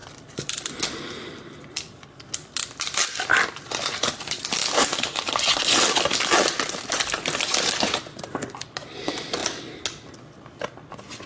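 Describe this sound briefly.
Foil wrapper of a Pokémon trading-card booster pack being torn open and crinkled by hand.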